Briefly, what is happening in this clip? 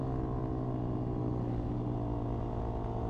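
Yamaha R15 V3's single-cylinder 155 cc engine pulling through the gears.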